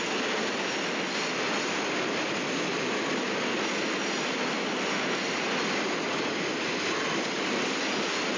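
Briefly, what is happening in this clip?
New York City subway train running past through an underground station, a loud, steady noise of wheels on rail.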